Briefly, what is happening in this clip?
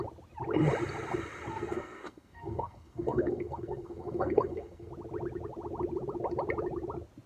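Milk bubbling and gurgling steadily as air is blown through a drinking straw into a glass, broken several times by short breaths drawn through the nose.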